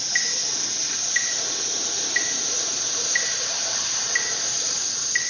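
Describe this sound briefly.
A man's sustained sizzle.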